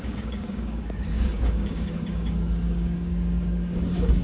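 Sinara-6254 trolleybus on the move, heard from inside: a low road rumble, joined about two seconds in by a steady hum that holds.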